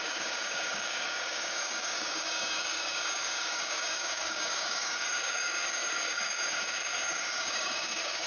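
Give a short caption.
Hand-held electric heat tool blowing steadily, drying a wet coat of gesso to stop the colours bleeding.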